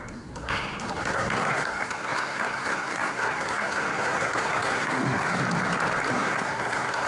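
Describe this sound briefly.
Audience applauding: a few scattered claps.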